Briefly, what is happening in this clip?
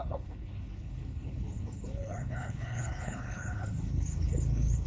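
Chickens clucking as they feed.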